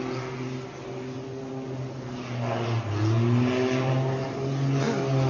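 Small propeller aircraft's engine droning steadily, its pitch wavering and gliding as the plane dives toward the sea.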